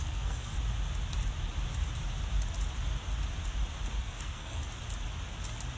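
Steady rain falling on a wet driveway and lawn: an even hiss with scattered sharp drop ticks.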